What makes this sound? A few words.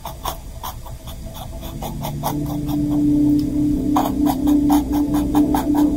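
paintbrush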